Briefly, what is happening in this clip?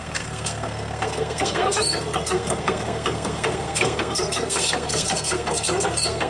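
Kubota U-55 mini excavator's diesel engine running steadily.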